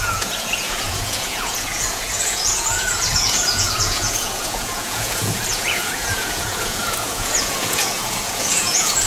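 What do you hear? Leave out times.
Outdoor ambience of an African forest clearing: scattered bird chirps and calls.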